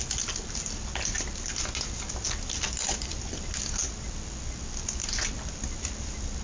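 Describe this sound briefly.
A small dog eating dry kibble piece by piece: irregular crunches and clicks of kibble being picked from a metal bowl and chewed.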